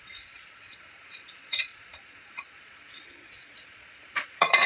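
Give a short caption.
Metal tongs clink and scrape against a plate and an aluminium wok as crisp fried dried anchovies are pushed in and stirred through jackfruit, with a faint steady sizzle from the pan underneath.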